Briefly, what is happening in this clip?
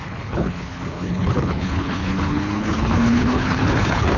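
Moving street traffic heard from a vehicle in motion: heavy wind buffeting on the microphone and engine noise, with engine notes rising in pitch several times as vehicles accelerate.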